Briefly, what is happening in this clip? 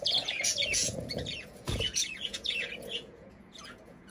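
Budgerigars chattering in bouts of rapid, scratchy high chirps and squawks, with short lulls between bouts.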